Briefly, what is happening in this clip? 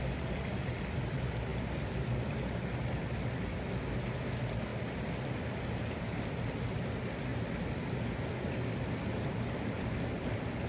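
Shallow river running over a gravelly bed: a steady, even sound of flowing, rippling water.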